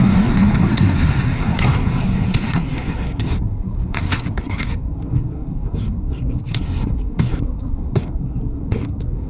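Hoe blade scraping and chopping into dry, stony garden soil as dirt is pulled around newly set transplants: irregular scrapes and sharp clicks, many of them, over a low steady rumble.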